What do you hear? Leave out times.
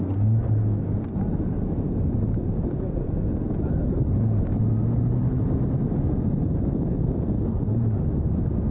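Four-wheel-drive vehicle's engine running and revving as it drives over soft sand dunes, heard from inside the cabin. The engine note rises and falls.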